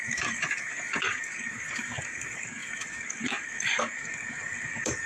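Wooden spoon knocking against the side of an aluminium stockpot while stirring chunks of vegetables in broth, about five light knocks spaced irregularly over a faint steady high hum.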